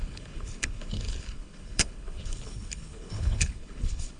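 Three sharp clicks from handling a spinning rod and reel, the loudest about two seconds in, over a low gusty rumble of wind on the microphone.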